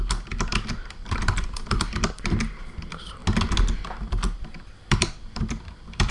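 Computer keyboard keys tapped in short, irregular runs of clicks, as shortcut keys are pressed one after another.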